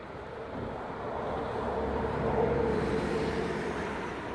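A passing vehicle, a steady rushing noise with a faint hum that swells to its loudest about two and a half seconds in and then fades.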